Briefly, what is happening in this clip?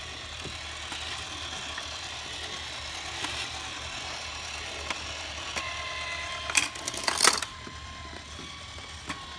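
Plastic gear mechanism of a toy train playset's turntable whirring and rattling as it turns, with scattered sharp clicks.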